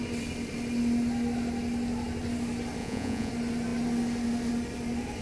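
Construction machinery running steadily: a loud, even hum with a held drone that dips briefly a few times.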